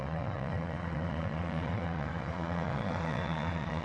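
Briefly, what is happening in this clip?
Gulfstream G550's two Rolls-Royce BR710 turbofans at takeoff power as the jet starts its takeoff roll.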